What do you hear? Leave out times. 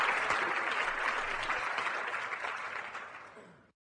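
Audience applauding.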